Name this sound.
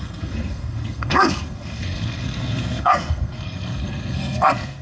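dog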